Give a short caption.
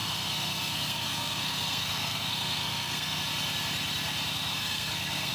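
A small motor running steadily with a low hum.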